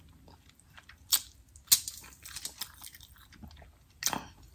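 A person quietly chewing a sauce-dipped fried chicken wing, with a few short crisp bites and mouth clicks. The sharpest comes about two seconds in.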